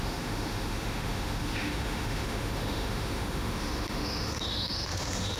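Small birds chirping and trilling over steady low street hum, the chirps gathering in the second half. A cluster of sharp little clicks about four to five seconds in comes from kittens eating wet food out of a plastic tub.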